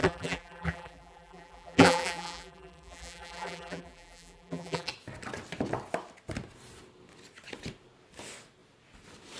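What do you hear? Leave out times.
Paper sticker sheets and their plastic and paper packaging being handled: irregular rustling and crinkling with small clicks.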